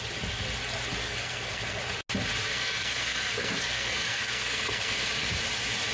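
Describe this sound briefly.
Julienned vegetable strips stir-frying in a nonstick pan: steady sizzling with the scrapes and clicks of a wooden spatula and chopsticks turning them.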